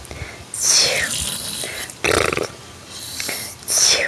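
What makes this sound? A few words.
baby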